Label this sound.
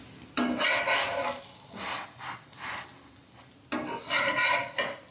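spatula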